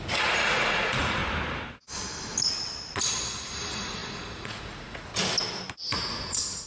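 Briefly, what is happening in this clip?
Basketball bouncing on a gym floor, a few sharp bounces spaced unevenly, ringing in a large hall, with high squeaks between them.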